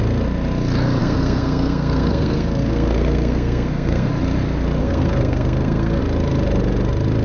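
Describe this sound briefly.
Small air-cooled gasoline engine on a jon boat's stern running steadily under way, with wind and water rush over it.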